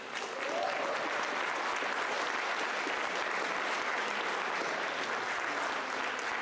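Audience applauding, swelling about half a second in and beginning to fade near the end.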